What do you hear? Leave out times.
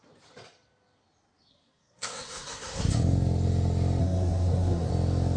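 2015 Ford Mustang EcoBoost's 2.3-litre turbocharged four-cylinder starting from cold through a Magnaflow Street series cat-back exhaust. After a few faint clicks.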